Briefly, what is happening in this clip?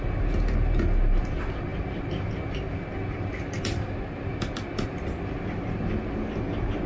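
Small scattered clicks and taps of fingers handling the plastic parts of an opened Samsung Galaxy A20e smartphone.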